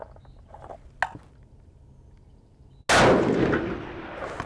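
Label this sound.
rifle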